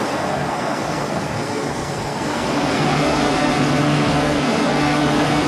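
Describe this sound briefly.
E-2 Hawkeye's twin turboprop engines running, a steady propeller and engine drone.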